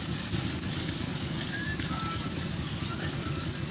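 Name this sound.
chirping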